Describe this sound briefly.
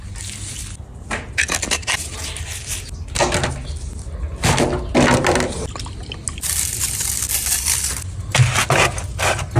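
A string of short cooking handling noises: knocks, scrapes and bursts of rustling, including a disposable aluminium foil tray crinkling as it is set on a grill grate. Later, wet sounds of the roasted leg of lamb being handled in the juices in its tray.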